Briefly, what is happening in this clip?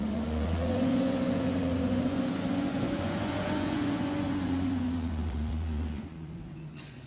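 Garbage truck's diesel engine running.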